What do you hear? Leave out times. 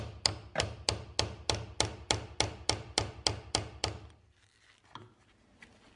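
Hand hacksaw cutting metal held in a bench vise.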